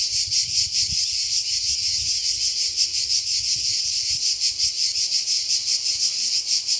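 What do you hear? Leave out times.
A loud chorus of insects droning and pulsing fast, steady throughout.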